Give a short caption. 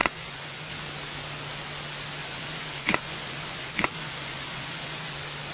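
Four sharp computer mouse clicks, each a quick press and release, at uneven spacing.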